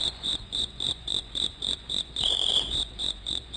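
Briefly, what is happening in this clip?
Crickets chirping.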